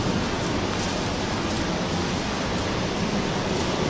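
Steady, even rushing background noise in a large underground passage, with no distinct events.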